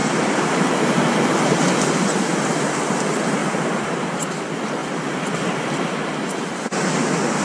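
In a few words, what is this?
ocean waves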